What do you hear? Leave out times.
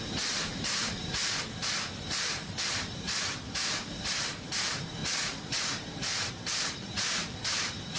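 Steam locomotive working.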